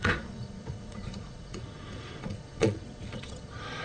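Screwdriver working the small ejector screw in the steel receiver of a Mossberg 500-pattern shotgun: two sharp metallic clicks, one just after the start and one about three seconds in, with a few faint ticks and a brief soft scraping shortly before the end.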